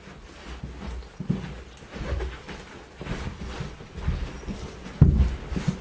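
Nine-day-old Irish Setter puppies nursing from their mother, with irregular soft low thumps and rustling as bodies shift on the bedding. Two louder thumps come about five seconds in and near the end.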